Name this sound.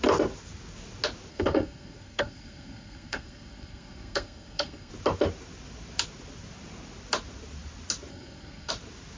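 clicks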